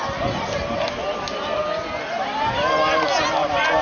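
Several children's voices calling out and chattering at once, overlapping in a small group of spectators, getting louder toward the end.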